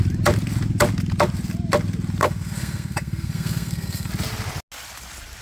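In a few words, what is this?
chopping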